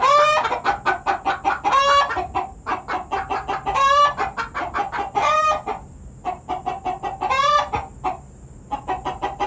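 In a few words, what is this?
chicken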